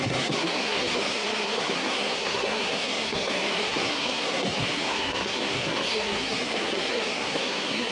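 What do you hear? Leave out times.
Steady rushing of a small waterfall, water running down over rock, with a few faint knocks.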